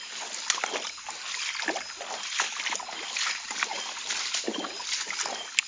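Footsteps wading through a shallow stream, water sloshing and splashing irregularly with each step.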